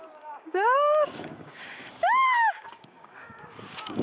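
Two high-pitched excited squeals from a voice. The first rises and holds about a second in; the second arches up and down just past two seconds.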